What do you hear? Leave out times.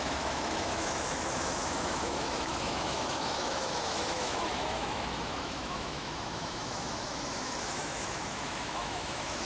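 Steady rain falling, an even hiss that swells and fades a few times.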